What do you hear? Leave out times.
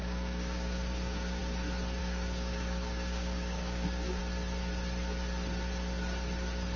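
Steady electrical mains hum over a faint hiss, otherwise near silence.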